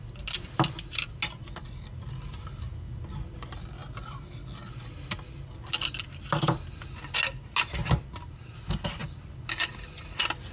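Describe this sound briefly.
Hands handling a 3D-printed plastic drawing board and a small metal keychain UV flashlight: irregular clicks, taps and light rattles in bunches, with soft scraping between them.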